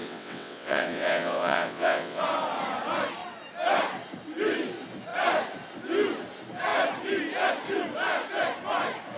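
A group of football players chanting and shouting together in celebration of a win, the voices falling into a rhythmic beat of loud shouted syllables about every second from partway through, then fading out at the end.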